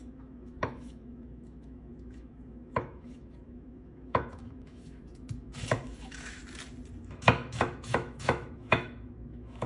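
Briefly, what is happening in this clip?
Kitchen knife cutting food on a wooden cutting board.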